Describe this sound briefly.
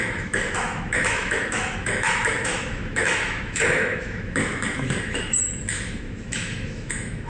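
Table tennis rally.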